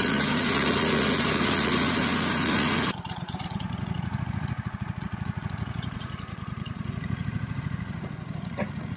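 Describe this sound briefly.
Wood-Mizer band sawmill's engine running loud.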